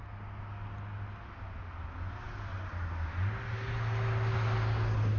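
A passing motor vehicle: a low engine hum under a rush of noise that builds to its loudest about five seconds in, then eases off.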